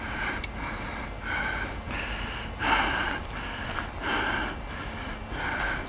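A man breathing hard and fast, in short puffs a little more than one a second.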